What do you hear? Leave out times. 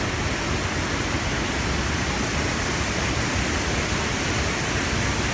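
Waterfall and white-water rapids rushing steadily, an even hiss of falling water.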